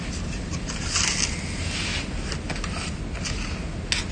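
Metal spoons scraping and clicking as cookie dough is scooped from a mixing bowl and pushed off onto a paper-lined baking tray, with a few sharp clicks among soft scrapes over a low steady hum.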